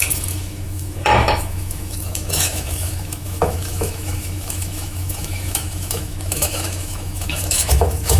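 Wire whisk stirring a thick semolina and curd cake batter in a bowl, its wires scraping and tapping the bowl in light, irregular clicks. One louder knock comes about one and a half seconds in.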